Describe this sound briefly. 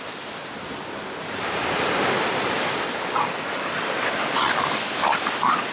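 Surf washing steadily on the shore.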